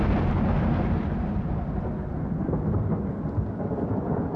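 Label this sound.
thunderstorm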